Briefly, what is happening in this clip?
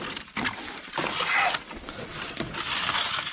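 Paddle strokes splashing and dripping as an inflatable kayak moves through still water, in irregular surges, with a few light knocks.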